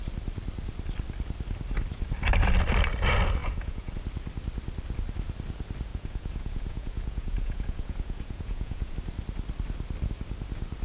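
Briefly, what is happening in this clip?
Thin, high-pitched begging cheeps from nestlings in a rufous-collared sparrow nest, one of them a shiny cowbird chick.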